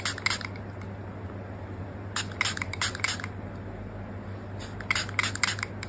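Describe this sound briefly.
Pump-action mist spray bottle of collagen booster mist spritzed onto the face in quick short bursts.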